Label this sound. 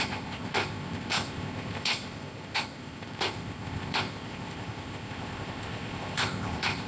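hammer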